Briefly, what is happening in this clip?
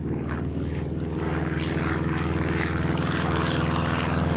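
The de Havilland engine and propeller of a 1932 Arrow Active II single-seat biplane, running steadily in flight with a constant drone.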